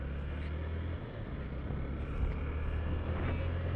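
Motorcycle riding along at a steady speed: a continuous low engine drone under a haze of road noise.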